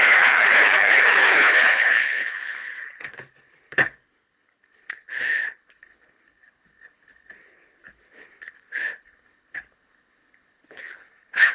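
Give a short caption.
Electric drill running at speed with a steady whine while its bit takes metal off a connecting rod.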